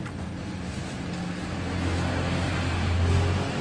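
A low, steady motor hum that grows louder about two seconds in and eases off near the end.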